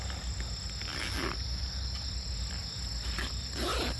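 Daytime outdoor ambience: a steady high insect drone with a low rumble under it, and short harsh bird calls about one and a half seconds in and again near the end.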